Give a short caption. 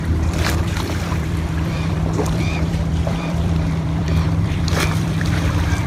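Motorboat engine running with a steady low hum, along with water and wind noise.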